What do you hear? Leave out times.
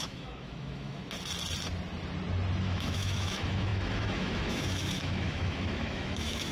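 Electric arc welding on steel: a continuous crackling hiss.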